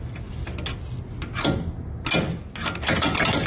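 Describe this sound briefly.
Metal clicking and knocking from a car's front suspension parts as a gloved hand works at them: a few separate sharp clicks.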